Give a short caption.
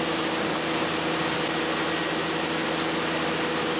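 AXYZ 8000 series CNC router running.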